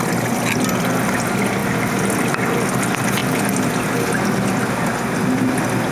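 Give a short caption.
Steady rushing background noise with scattered light clicks and taps of hand tools against engine parts.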